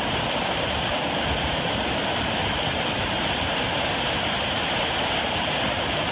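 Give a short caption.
Ocean surf breaking and washing up a sandy beach, a steady, even rush of waves.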